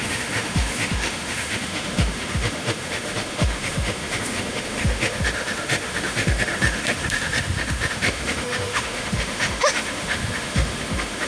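Samoyed dog panting, in uneven breaths, with one short sharp squeak about nine and a half seconds in.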